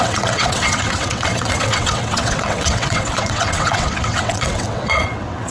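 A silicone-coated balloon whisk beats eggs, sugar and liquids in a glass bowl, a fast irregular run of light clicks and sloshing, to dissolve the sugar into the eggs. One sharper knock comes near the end as the whisking stops.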